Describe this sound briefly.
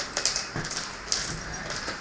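Lid of a thin plastic takeaway container being prised off by hand, the plastic crackling and clicking irregularly.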